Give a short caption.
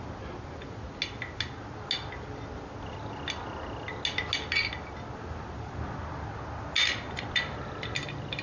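Steel bolts and cast-iron lathe parts clinking and knocking together as the bolts are worked into the cross slide's circular T-slot. The metal clinks come irregularly.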